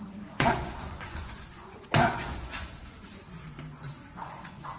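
Two hard strikes landing on a heavy punching bag, about a second and a half apart, each a sharp smack with a short echoing tail.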